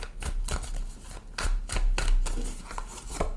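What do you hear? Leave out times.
Oracle cards being shuffled by hand.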